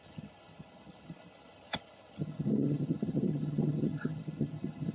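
A single sharp crack about two seconds in: a golf driver's head striking the ball. After it comes a low rumbling noise on the microphone, and insects buzz high and steady in a fast pulse.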